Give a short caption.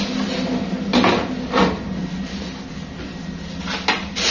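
A plastic crate knocking and scraping on a concrete floor as it is gripped and shifted.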